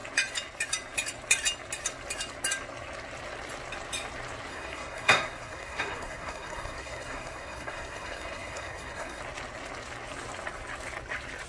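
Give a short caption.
A pan of collard greens simmering with a steady hiss.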